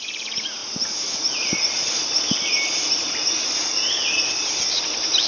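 Amazon rainforest ambience: a dense chorus of insects trilling in a steady high layer, with pulsed trills repeating and birds chirping and calling among them. It fades in at the start.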